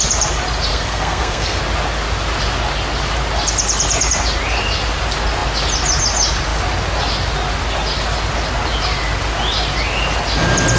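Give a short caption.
Birds calling over a steady outdoor hiss.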